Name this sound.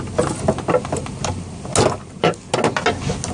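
handling noise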